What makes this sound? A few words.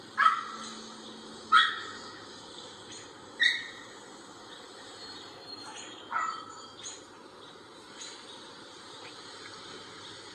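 animal call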